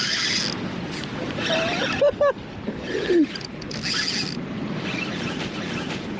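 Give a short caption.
Short wordless exclamations from an angler fighting a freshly hooked snapper.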